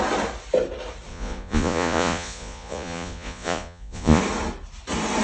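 Irregular scraping and light knocks, roughly one a second, from hand work on the concrete floor along the wall.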